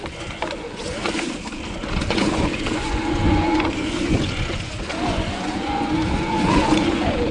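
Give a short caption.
Santa Cruz Heckler electric mountain bike ridden along a dirt trail: a steady rumble of wind and tyres with knocks from the bumps, over a motor whine that rises and falls in pitch.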